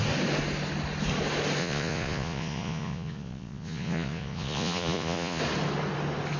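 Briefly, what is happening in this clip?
Small waves breaking and washing up a sandy shore.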